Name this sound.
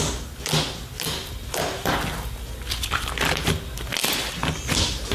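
slime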